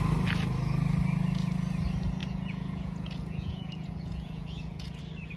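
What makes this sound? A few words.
passing vehicle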